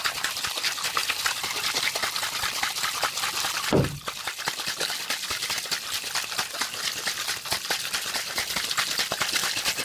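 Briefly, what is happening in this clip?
A hand-held container being shaken continuously, its contents making a fast, dense patter.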